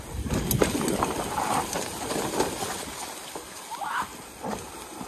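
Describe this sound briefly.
Mountain bike rolling fast downhill over a leaf-covered dirt trail: tyre noise with irregular knocks and rattles as the wheels hit bumps and roots.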